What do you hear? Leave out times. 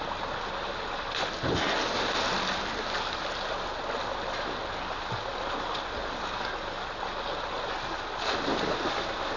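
Water gushing steadily from a pipe into a concrete tank of water.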